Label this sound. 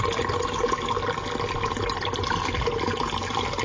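sink drain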